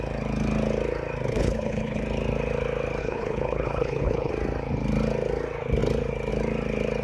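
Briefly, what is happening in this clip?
Hyundai walk-behind rotary tiller's engine running steadily under load as its tilling blades churn through the soil.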